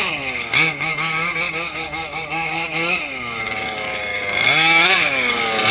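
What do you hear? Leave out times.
HPI Baja 5T RC truck's two-stroke gas engine revving up and down over and over as the truck is driven on gravel.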